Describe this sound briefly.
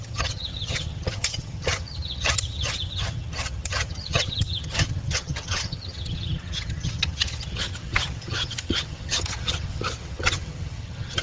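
A knife blade scraping over a pig's head on a wooden chopping block in steady, rhythmic strokes.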